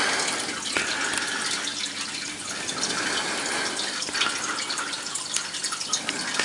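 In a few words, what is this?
fish tank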